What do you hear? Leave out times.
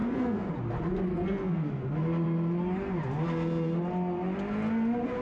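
Peugeot 208 R2's naturally aspirated 1.6-litre four-cylinder engine, heard from inside the cabin at full rally pace. The revs climb and drop again and again through gear changes and braking for corners, with a few short high beeps now and then.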